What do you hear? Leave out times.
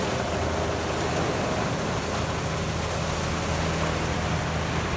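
Large drum wood chipper running loudly.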